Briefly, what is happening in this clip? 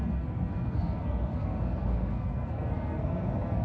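Vehicles driving through a flooded street: engines running and tyres hissing through standing water, swelling and fading as they pass.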